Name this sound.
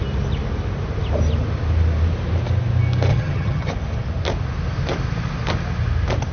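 footsteps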